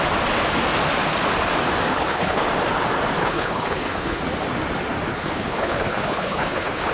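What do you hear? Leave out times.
Mountain creek babbling steadily over granite boulders in small cascades.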